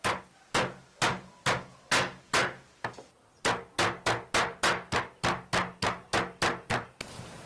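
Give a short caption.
Knife chopping raw chicken on a wooden chopping board.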